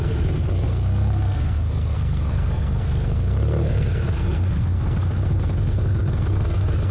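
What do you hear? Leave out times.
Porsche 930 Turbo's air-cooled turbocharged flat-six running at low engine speed, a steady low exhaust note through the tailpipe.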